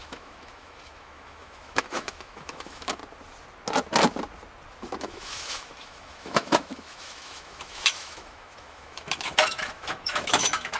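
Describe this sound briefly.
Irregular clicks, knocks and rustling of things being handled, coming in bursts with quieter pauses between, the sharpest knock a little before the two-thirds mark.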